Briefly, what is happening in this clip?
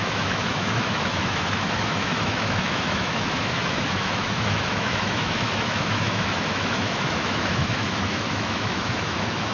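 Spring-fed mountain stream rushing over small rocky cascades.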